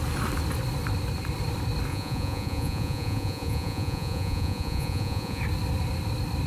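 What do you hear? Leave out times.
Night insects such as crickets trilling steadily in several high, unbroken tones, over a low steady rumble.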